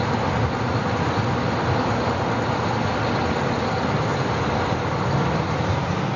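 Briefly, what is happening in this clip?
KiHa 40 diesel railcar running, its diesel engine droning steadily under wheel and rail noise.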